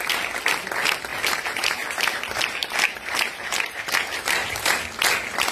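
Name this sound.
audience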